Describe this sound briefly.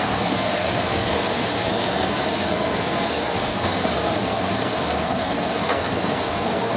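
Pork sizzling steadily on a hot electric grill plate.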